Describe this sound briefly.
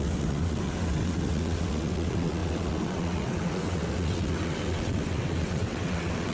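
Steady, distant engine noise of a jet airliner moving along the runway, mixed with wind on the microphone.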